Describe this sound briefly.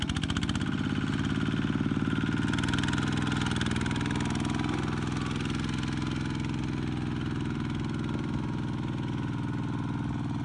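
Two-wheel walking tractor's single-cylinder diesel engine chugging slowly.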